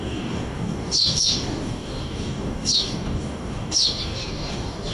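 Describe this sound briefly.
Small birds chirping.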